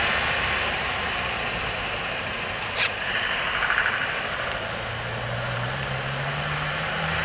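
Road traffic: a passing motor vehicle's noise fades away, then another vehicle's engine comes in as a low hum rising slowly in pitch over the last few seconds. A single short click about three seconds in.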